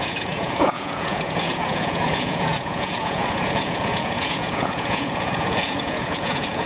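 Scale live-steam traction engine running as it is driven past: a steady hiss with faint, uneven chuffs, and one sharp knock about half a second in.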